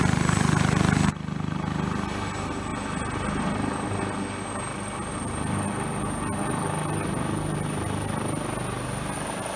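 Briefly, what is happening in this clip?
Air-ambulance helicopter lifting off and climbing away.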